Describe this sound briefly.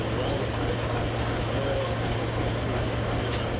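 Class 751 diesel locomotive standing with its ČKD six-cylinder diesel engine idling.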